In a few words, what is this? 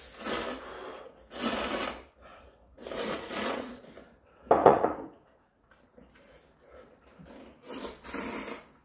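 noodle slurping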